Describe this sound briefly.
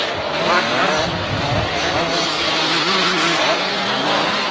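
Motocross motorcycle engines revving hard, their pitch rising and falling over and over as the bikes race over the track.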